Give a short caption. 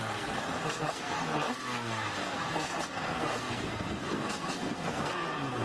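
Racing personal watercraft (jet ski) engines revving, their pitch rising and falling over and over as several craft run and turn together.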